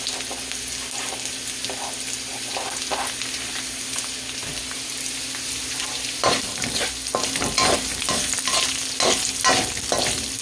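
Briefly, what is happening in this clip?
Diced onions and garlic sizzling in oil in a black wok.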